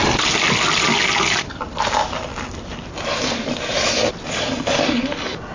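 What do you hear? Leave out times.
Flour-coated chicken leg going into hot oil.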